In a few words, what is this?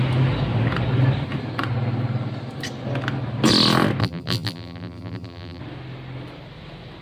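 draining liquid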